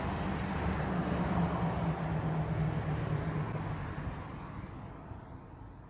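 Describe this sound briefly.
Road traffic through an open window.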